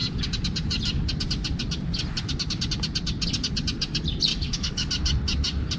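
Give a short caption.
A tabby cat being stroked, with a low steady rumble close by and a dense, steady high-pitched chirping behind it.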